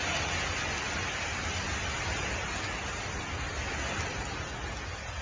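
Heavy storm rain pouring down, a steady hiss with a low rumble underneath.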